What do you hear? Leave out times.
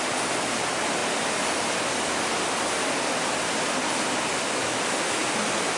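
Steady rush of turbulent water in the filter boxes of a water treatment plant's filtration unit: an even, unbroken hiss with no changes.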